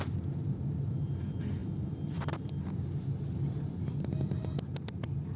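Car engine and road noise heard from inside the cabin while driving, a steady low rumble, with a brief burst of noise about two seconds in and a quick run of light clicks about a second before the end.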